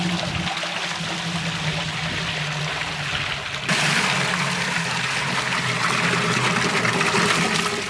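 Water poured in a steady stream from a copper water pot into a large metal cooking pot, splashing onto the water already in it as the pot is filled with water to boil for rice. The splashing grows louder about three and a half seconds in and tails off shortly before the end.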